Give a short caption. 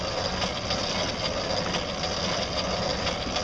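Small boat's motor running steadily under way, with wind and water noise over it.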